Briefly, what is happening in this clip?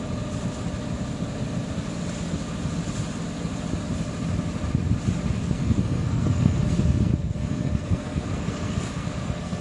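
Wind buffeting the microphone aboard a sailboat under way.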